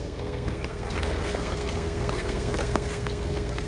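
Outdoor ambience over a pool of water and water beads: a steady low rumble with a faint steady hum, and scattered light ticks of water on the surface.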